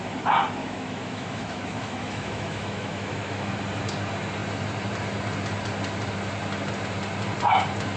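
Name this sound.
dog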